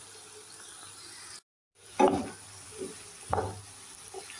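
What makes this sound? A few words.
frying pan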